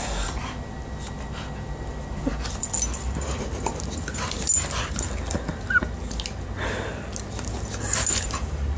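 Staffordshire Bull Terrier panting and snapping its jaws at the air, with scattered sharp clicks and a brief whimper about five and a half seconds in.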